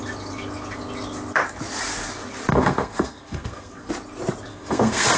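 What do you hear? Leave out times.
A pair of winter hiking boots being packed back into a cardboard shoe box: scattered knocks of the rubber soles and box, with tissue paper rustling.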